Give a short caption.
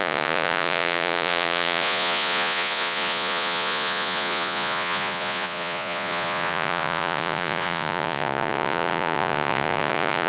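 A pack of pure stock race cars running together on the oval, many engines blending into one steady drone of overlapping tones.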